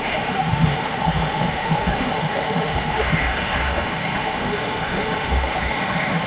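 MAP gas torch burning with a steady hiss while it heats the small end of a connecting rod until the steel turns blue, expanding it so the wrist pin can be slid in without a press.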